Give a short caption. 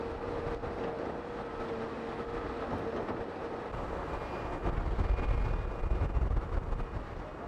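Hydraulic excavators working.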